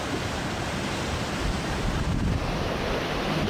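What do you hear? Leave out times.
Ocean surf rolling in steadily, with wind gusting on the microphone.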